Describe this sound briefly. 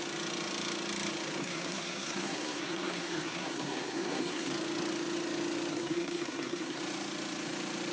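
Mattress quilting machine running steadily as its needle head stitches through a padded mattress panel.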